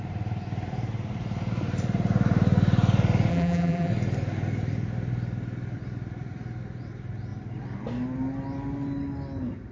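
A motor vehicle passes, its low engine hum swelling to a peak about three seconds in and then fading. Near the end comes one drawn-out low call, under two seconds long and sagging in pitch at the finish, like a cow mooing.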